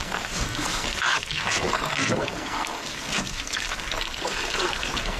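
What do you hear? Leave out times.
A wooden canoe paddle stroking through lake water, with irregular splashes and drips off the blade, over a steady hiss of rain on the water.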